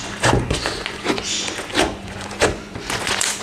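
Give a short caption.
Fluffy white slime being kneaded, squeezed and pressed by hand, giving a dense, irregular run of quick sticky crackles and clicks.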